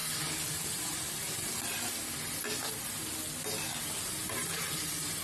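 Chopped radish sizzling in oil and water in a metal kadai while being stirred with a metal spatula. The spatula scrapes the pan and clinks against it about five times around the middle.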